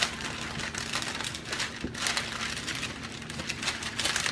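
Clear plastic cover film on a diamond painting canvas crinkling and rustling as hands lift and smooth it down, in a run of irregular swishes.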